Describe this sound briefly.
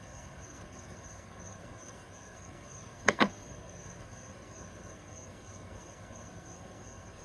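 Crickets chirping steadily in a continuous high pulsing trill.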